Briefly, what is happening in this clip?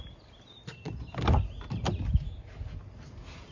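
Jeep Wrangler JL door latch clicking open and the door rattling as it is swung.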